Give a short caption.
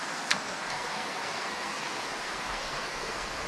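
Small woodland trout stream flowing, a steady rush of running water.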